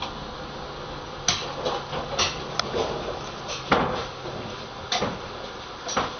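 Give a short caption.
Tram standing at a stop, its equipment giving a steady hum.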